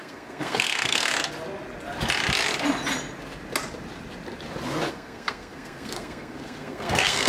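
Simson AWO 425's 250 cc four-stroke single being kick-started: several kickstarter strokes, each a swell of ratchet and mechanism noise as the engine is turned over, until it fires near the end.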